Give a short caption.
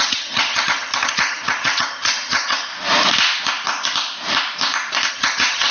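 Oxyhydrogen (HHO) gas bubbles from an electrolysis dry cell igniting one after another as they break the water surface under a gas torch flame.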